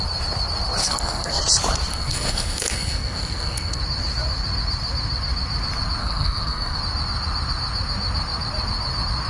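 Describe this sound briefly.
A steady, high-pitched trill from night insects, most likely crickets.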